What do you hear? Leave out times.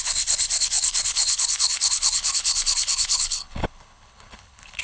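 Small brush scrubbing rusty lighter parts in a tub of liquid rust remover.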